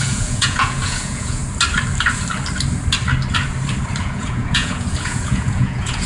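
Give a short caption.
Metal ladle scraping and knocking against a wok while stirring lemon sauce that sizzles and bubbles over high heat.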